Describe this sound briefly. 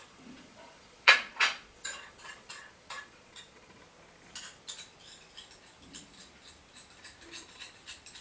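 A spoon clinking and scraping against a glass bowl while stirring thick aloe vera gel.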